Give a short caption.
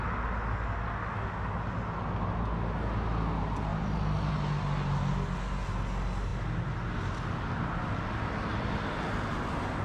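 Steady road traffic noise: motor-vehicle engines and tyres.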